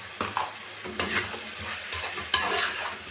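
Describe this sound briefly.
Mutton intestines, onion and tomato sizzling in oil in a steel kadai.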